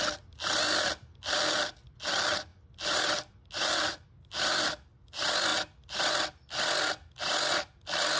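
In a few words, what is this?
power drill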